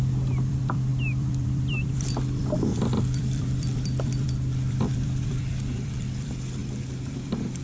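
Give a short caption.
A steady low motor hum, constant in pitch, runs throughout.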